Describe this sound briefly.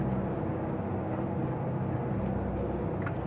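Twin Scania diesel engines of a patrol boat running steadily under way, heard from inside the wheelhouse as an even low drone, with a few light clicks.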